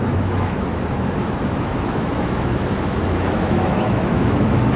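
Steady traffic noise: a continuous low hum of passing vehicles with no single event standing out.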